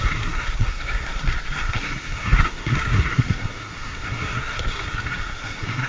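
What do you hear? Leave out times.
Mountain bike riding over rough trail: wind rumbling on the microphone, the bike knocking and rattling over bumps, and a steady high whir underneath.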